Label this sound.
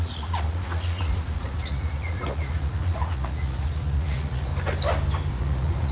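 animal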